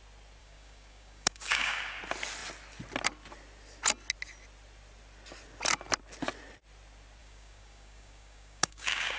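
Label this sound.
rifle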